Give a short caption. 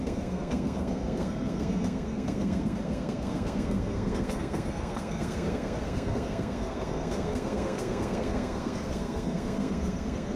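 Kalka–Shimla narrow-gauge train running along the track, heard from an open carriage window: a steady rumble of wheels on rail with faint clicking.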